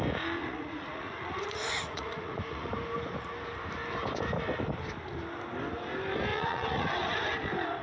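Freight train wagons rolling slowly past, with a wavering squeal that rises and falls and a few sharp clunks from the running gear.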